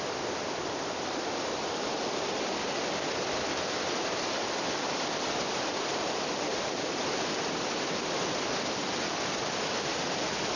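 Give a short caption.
Mountain creek rushing over rock cascades.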